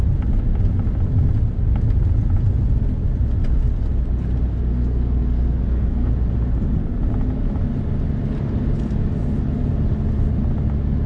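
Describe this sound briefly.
Suzuki Hustler kei car heard from inside the cabin while driving at steady speed: a continuous drone of engine and tyre noise.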